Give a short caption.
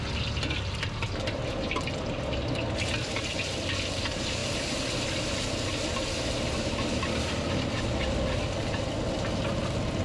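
Egg and rice stir-frying in a wok: steady sizzling, with the metal ladle scraping and knocking against the wok and the gas burner's low, steady rumble beneath.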